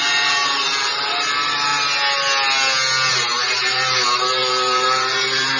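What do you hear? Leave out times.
Handheld cutoff wheel grinding through the rusted steel floor pan of a 1968 Pontiac Firebird, its whine wavering in pitch as it bites into the metal.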